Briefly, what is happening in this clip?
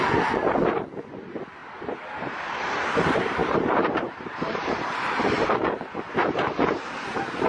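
Highway traffic passing close by, the noise of each car swelling and fading, with wind buffeting the microphone and short sharp knocks of handling noise.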